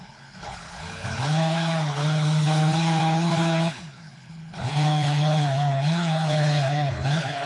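Two-stroke chainsaw revved up to full throttle about a second in, dropping back to idle for under a second near the middle, then revved up again. Its pitch wavers slightly while held high.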